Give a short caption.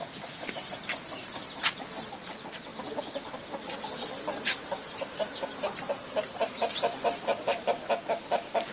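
A chicken clucking.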